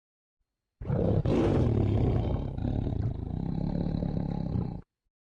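A long animal roar. It starts about half a second in, is loudest just after, then trails into a lower rumbling growl and cuts off near the end.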